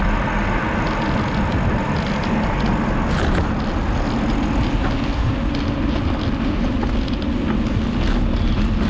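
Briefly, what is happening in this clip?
Steady wind rush on a handlebar-mounted action camera and tyre noise from a bicycle riding along a city street, with road traffic alongside.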